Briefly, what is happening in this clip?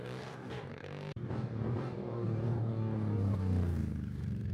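Motorcycle engines at a drag-race start line.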